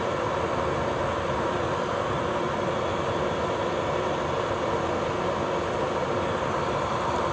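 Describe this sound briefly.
Electric nail drill (e-file) running steadily, its thin pointed bit working along the cuticle line of a natural nail to lift the cuticle. A steady whir with a few fixed tones that holds at an even level throughout.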